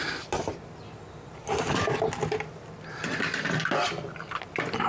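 Irregular clinks and taps of small metal parts being handled as screws are picked out.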